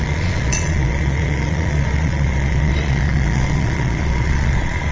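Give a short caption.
A tractor's diesel engine idling steadily.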